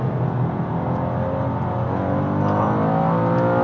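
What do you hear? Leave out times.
2023 BMW M2's twin-turbo straight-six running hard under load from inside the cabin, revs rising and falling through the gears. A long pull climbs steadily.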